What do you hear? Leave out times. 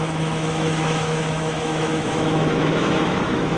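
Piasecki X-49A compound helicopter flying, its main rotor and ducted tail propeller running with a steady droning hum over rushing rotor noise.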